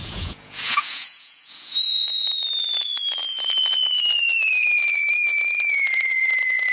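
A firecracker's whistle charge burning: a loud, shrill whistle that starts about a second in and slowly falls in pitch, with steady crackling from the burning composition.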